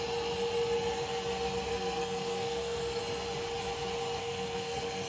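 Steady machine hum with a constant whine, unchanging throughout.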